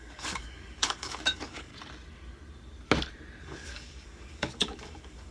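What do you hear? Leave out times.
Small makeup items and containers clicking and knocking as they are picked up and moved around on a crowded vanity. Scattered sharp clicks.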